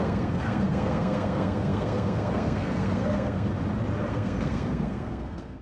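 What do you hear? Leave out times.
A Tosaden streetcar passing close by on street track.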